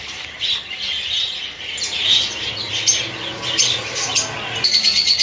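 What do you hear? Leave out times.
Caged parrots chirping and chattering.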